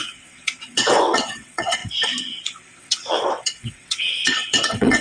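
Metal spoon and fork clinking and scraping on a ceramic plate while eating rice and boiled pork, with short chewing and mouth noises from close to the microphone a few times.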